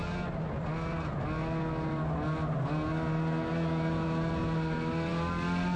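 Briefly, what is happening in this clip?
1600cc banger racing car's engine running hard under load, heard from inside its stripped cabin. Its pitch climbs slowly.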